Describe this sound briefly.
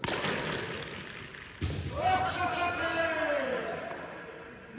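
Cricket bat striking the ball with a sharp crack that rings out in a large hall.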